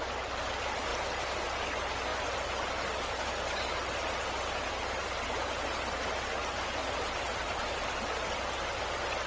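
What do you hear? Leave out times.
Steady rush of water with small waves washing and splashing, with a few slightly louder splashes.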